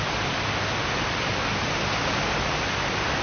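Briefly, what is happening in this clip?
Steady rushing noise of gentle surf on a sandy beach, with wind on the microphone.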